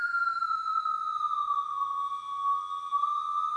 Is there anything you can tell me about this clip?
Soundscapes > Urban
Plunger sound recorded in a Basement with a Zoom H5 recorder.